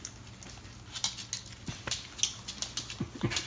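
Italian greyhound's claws clicking and tapping irregularly on a hardwood floor as it moves about, starting about a second in and growing busier near the end.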